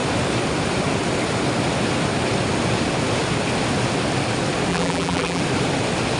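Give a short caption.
Heavy rain running off the edge of a corrugated roof, water pouring down in a row of streams; a steady, even rushing with no breaks.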